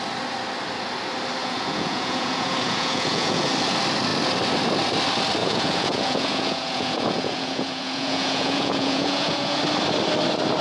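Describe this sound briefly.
City bus engine running as the bus pulls away.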